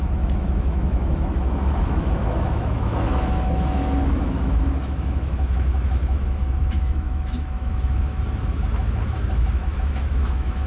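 Pickup truck engine running at low speed while reversing a boat trailer, a steady low rumble, with a thin high whine that comes and goes for a few seconds at a time.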